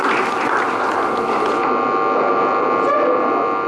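A steady electrical hum of several held tones over faint background crowd noise.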